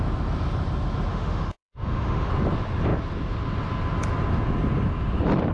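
Steady low rumble of a ship's engine mixed with wind on the microphone, out on the open deck; the sound cuts out completely for a moment about one and a half seconds in.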